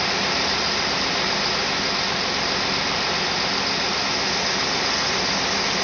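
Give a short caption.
Turbocharged engine running steadily at about 900 rpm, loud and even, with a steady high whine over it.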